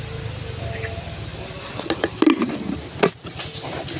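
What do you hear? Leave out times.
Steady high-pitched insect drone.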